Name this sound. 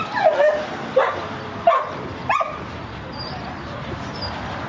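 dog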